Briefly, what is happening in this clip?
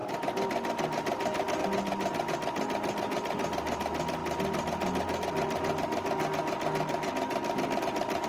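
CNY e960 portable computerized embroidery machine stitching at speed: a rapid, even chatter of needle strokes over a steady motor whine.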